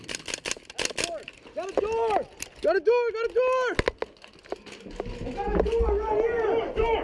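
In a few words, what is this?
gunfire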